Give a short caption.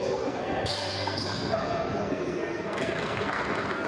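A basketball game in a large gym: the ball bouncing on the hardwood floor, with scattered players' voices calling out. Everything echoes in the hall.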